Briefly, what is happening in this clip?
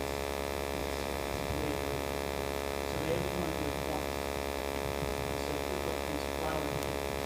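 Steady electrical mains hum from the sound system, under faint, indistinct distant speech.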